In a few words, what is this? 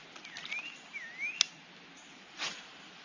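bird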